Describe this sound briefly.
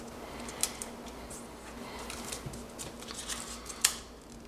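A square of origami paper being folded by hand.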